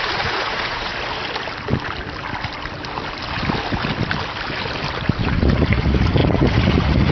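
Sea water splashing and rushing along the hull of an inflatable kayak under sail. Wind buffets the microphone, growing louder over the last two seconds.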